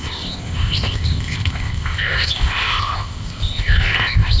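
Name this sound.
bird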